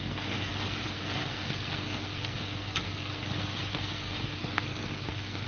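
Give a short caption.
Beef liver slices sizzling gently in oil in a nonstick frying pan, over a steady low hum, with a few light clicks as a plastic spatula turns the slices.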